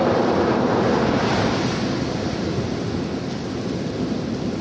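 Rolling thunder from a nearby lightning strike, rumbling and slowly fading over the first few seconds, with a steady rush of wind on the microphone.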